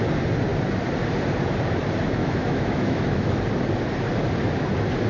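Whitewater rapid and waterfall on a river, water rushing loudly and steadily over rock ledges.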